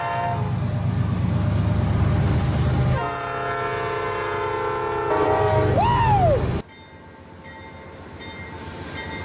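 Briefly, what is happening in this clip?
Diesel freight locomotive's air horn.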